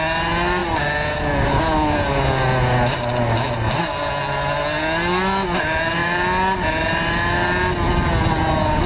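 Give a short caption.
Two-stroke racing kart engine at full throttle, its pitch rising steadily as the kart accelerates and dropping sharply each time the driver lifts off for a corner, several times over.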